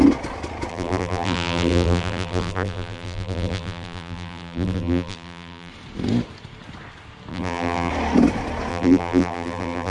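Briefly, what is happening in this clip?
A 2022 GASGAS EC250 two-stroke dirt bike engine, heard from on the bike, revving in short bursts on and off the throttle while the bike scrapes and clatters over rocks.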